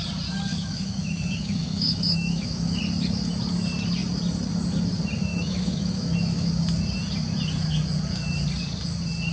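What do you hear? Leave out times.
Rural morning ambience.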